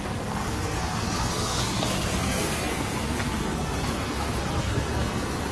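Steady rain and city traffic on wet streets, with a low traffic rumble. A vehicle's tyre hiss on the wet road swells and fades about one and a half to two and a half seconds in.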